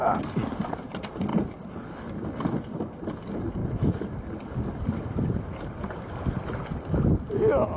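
Wind buffeting the microphone and water slapping against the hull of a plastic Hobie Pro Angler fishing kayak in open sea. Brief vocal sounds from the angler come near the start and near the end.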